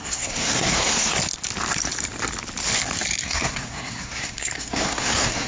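Dry twigs and brush crackling and rustling underfoot and against the body as a person pushes through scrub undergrowth, with a few sharper snaps.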